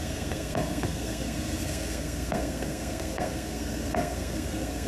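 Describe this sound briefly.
A stylus tip tapping and clicking against a tablet's glass screen while handwriting.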